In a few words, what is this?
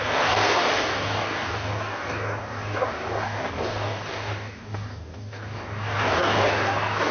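waves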